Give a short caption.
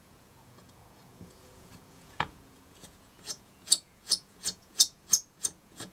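Screwdriver working the small screws on the terminal strip of a telephone bell's metal base plate.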